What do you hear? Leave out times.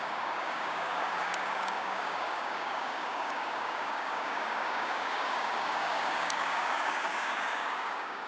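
Steady city road traffic.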